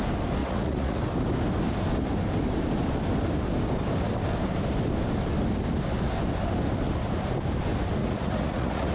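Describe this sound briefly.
Steady rumbling wind and road noise from a car driving at speed, wind buffeting the microphone.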